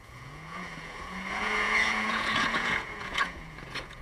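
Lada Niva (VAZ-2121) engine revving up as the car pushes through deep mud with its wheels spinning and churning, the revs held and then easing off near the end. A single sharp knock comes a little over three seconds in.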